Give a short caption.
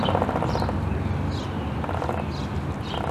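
Domestic cat chewing a freshly caught vole, crunching through its bones in short bursts. Small birds chirp in quick repeated notes in the background.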